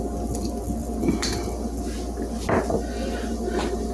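Light clicks of a glass jar of minced garlic and its lid being handled at the stove, with one sharper clink a little past halfway.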